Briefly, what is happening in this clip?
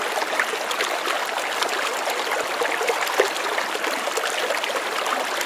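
Steady rushing noise with a fine crackle running through it, like running water.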